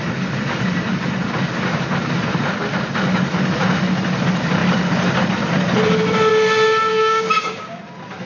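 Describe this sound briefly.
A vintage road roller running steadily as it approaches and drives past.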